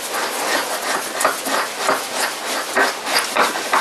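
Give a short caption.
Steel screw-on drill chuck arbor being spun by hand onto a lathe's threaded spindle nose: irregular light metallic clicks and scraping of the threads.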